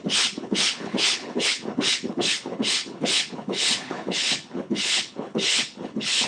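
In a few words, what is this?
foot pump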